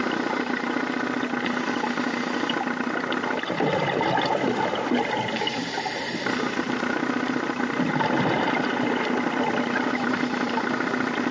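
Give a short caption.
Underwater recording.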